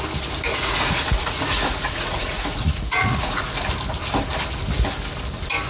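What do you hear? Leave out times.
Steel spoon stirring and scraping thick chicken curry in a stainless-steel kadai.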